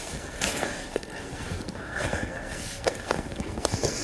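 Footsteps and scuffing on dry leaf litter and forest floor as a person climbs a steep slope, with a few sharp clicks along the way.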